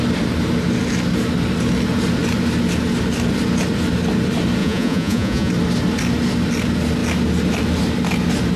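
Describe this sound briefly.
Scissors snipping through upholstery cloth, trimming the excess off a freshly sewn seam.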